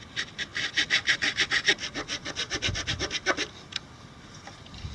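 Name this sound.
hand saw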